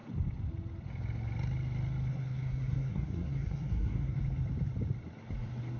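A vehicle engine running with a steady low hum. It swells up about half a second in and falls away shortly before the end.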